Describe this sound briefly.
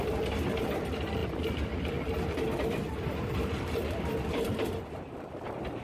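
Two-foot-gauge steam train coach riding along the track, a steady rumble and clatter with a few sharp knocks from the wheels over the rails.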